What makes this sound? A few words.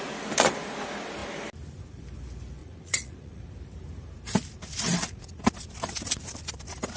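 cordless screwdriver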